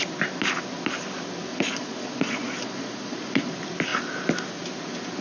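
Stylus tapping on a tablet's glass screen while drawing: about eight short, sharp taps at irregular intervals.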